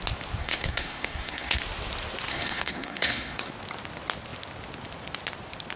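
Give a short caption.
Wood fire crackling, with irregular sharp pops and snaps.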